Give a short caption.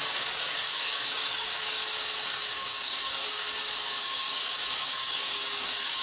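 A few sharp knocks as tools are handled.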